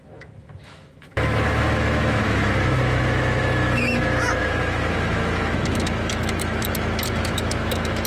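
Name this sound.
engine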